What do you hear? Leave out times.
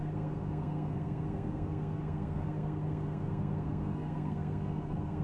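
Engine of a compressed-natural-gas Nissan Diesel UA city bus (KL-UA272KAM modified) running at a steady speed, its hum holding one unchanging pitch.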